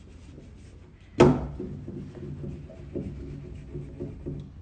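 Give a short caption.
Hand ink roller worked over a glass inking slab: a low rubbing and rolling sound broken by sharp knocks of tools against the glass, five spaced out.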